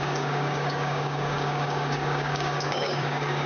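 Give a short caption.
Oil sizzling around dry coconut slices frying in a steel kadhai, with a metal slotted spoon scraping and clicking against the pan a few times. A steady low electrical hum runs underneath.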